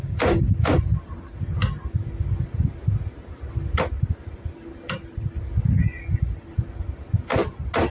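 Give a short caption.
Sharp clicks of a hand-operated Morse key switching a signal lamp on and off, in irregular groups of two to five clicks with pauses between, as Morse characters are sent by light.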